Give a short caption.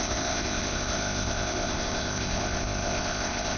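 A store's self-serve commercial coffee grinder runs steadily, its motor grinding whole beans on a medium setting while the grounds pour through the spout into a bag.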